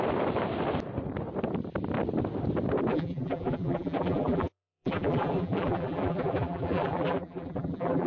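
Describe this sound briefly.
Loud wind buffeting the microphone in an open field, a steady rough rumble with uneven gusts.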